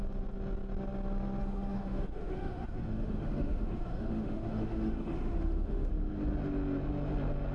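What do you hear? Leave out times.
Racing touring-car engines heard through onboard cameras, in three edited segments. First comes a steady rushing wind noise with no clear engine note.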